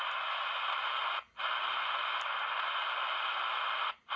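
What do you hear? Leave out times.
Shortwave static hissing from the speaker of a Hanrongda HRD-747 receiver. It cuts out briefly about fifteen times as the receiver is stepped from frequency to frequency.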